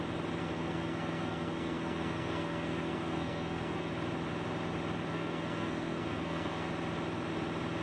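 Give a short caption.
Engine and propeller of a single-engine propeller aircraft running steadily in flight, heard from inside the cockpit as an even, unchanging drone.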